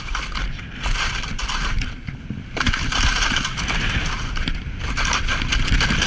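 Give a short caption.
Wind rushing over the microphone of a skier's point-of-view camera on a fast descent, mixed with skis scraping over hard, crusty snow.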